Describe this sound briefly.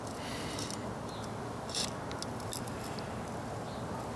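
Scattered small metallic clicks and taps as a steel combination square's protractor head and rule are handled against a plane iron held in a sharpening jig, over a low steady hiss.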